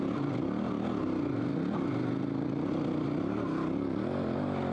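KTM 1190 Adventure R's V-twin engine pulling steadily in second gear up a loose dirt hill climb, its pitch dipping and rising slightly as the throttle changes.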